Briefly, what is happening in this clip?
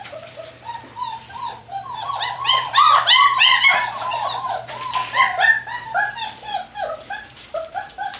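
Four-week-old German Shepherd puppies whining and yelping, a rapid string of short, overlapping high cries that comes in several louder bursts.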